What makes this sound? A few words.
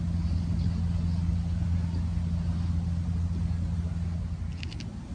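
engine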